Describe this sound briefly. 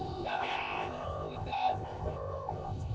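Soccer players shouting short calls across the pitch, heard faintly and at a distance.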